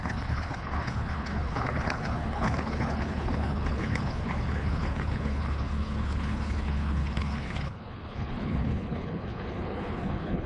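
Wind rumbling on a handlebar-mounted action camera's microphone while cycling, mixed with road noise from cars passing in the next lanes. About seven and a half seconds in, the low rumble drops and the sound turns suddenly duller.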